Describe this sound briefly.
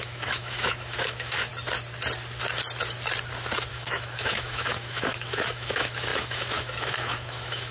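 Hand pruning shears snipping over and over.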